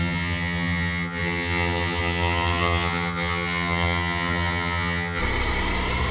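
Puff adder hissing as a warning: a continuous, rasping hiss broken by short pauses about every two seconds.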